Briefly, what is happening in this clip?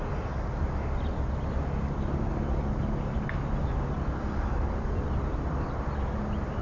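Ducks and other waterbirds calling on a lake, with quacking among them.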